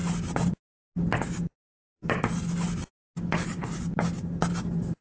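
Chalk writing on a blackboard: four short spurts of scratching, each beginning with a sharp tap of the chalk, with brief pauses between strokes.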